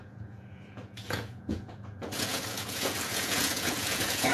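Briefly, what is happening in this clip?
Plastic bag of baby spinach crinkling and rustling as hands open it and reach in among the leaves.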